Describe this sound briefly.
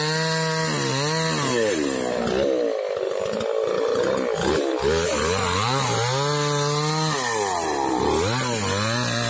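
Small chainsaw cutting through a pulai log, its engine pitch repeatedly dipping and rising as the chain bites into the wood and frees again.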